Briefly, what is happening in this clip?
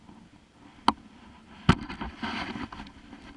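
Scattered knocks and rustling of things handled in a plastic sit-on-top kayak.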